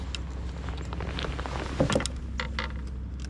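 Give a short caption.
Scattered light clicks and knocks of fishing tackle being handled on an aluminum boat, over a steady low hum.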